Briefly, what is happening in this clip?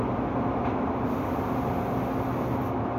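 Steady, loud drone of drilling-rig machinery on the rig floor, with a low hum and a higher tone that comes and goes.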